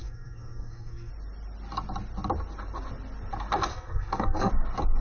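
Light, irregular clicks and taps of plastic as rubber loom bands are stretched onto the pegs of a plastic loom. The clicks come in scattered clusters from about two seconds in, over a low steady hum.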